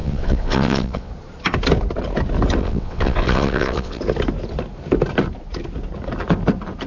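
Metal tools and plumbing fittings clinking and knocking against each other and a plastic tub as a hand rummages through it, in a quick irregular series of clatters.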